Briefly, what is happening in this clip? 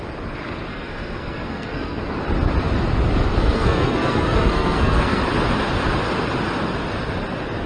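Ocean surf breaking and washing over shore rocks, with wind buffeting the microphone.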